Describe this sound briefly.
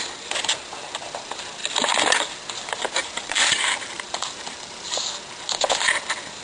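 Irregular taps, scrabbles and thumps of a kitten running and pouncing on a wooden floor.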